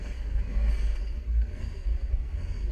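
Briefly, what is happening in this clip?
Jeep Wrangler crawling slowly up a rocky trail: a steady, low engine rumble.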